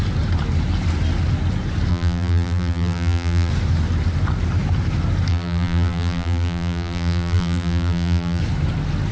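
Boat engines idling in a steady low rumble, with wind buffeting the microphone.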